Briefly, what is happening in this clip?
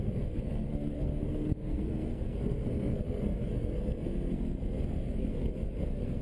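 Subaru BRZ's flat-four engine running under load at track speed, heard from inside the cabin over a heavy low rumble of tyre and road noise.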